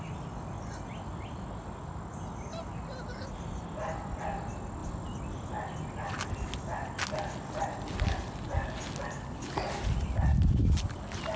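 Young puppies whimpering and yipping in short, faint calls, with scattered clicks and rattles. Near the end comes a brief, loud, low thump.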